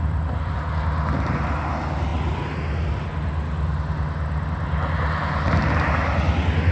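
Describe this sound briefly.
Diesel locomotive engine idling, a steady low drone.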